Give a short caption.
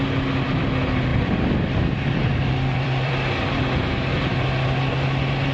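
Onboard sound of a 1996 Suzuki GSX-R 750's inline-four engine running at a steady mid-range speed, with wind rushing over the bike.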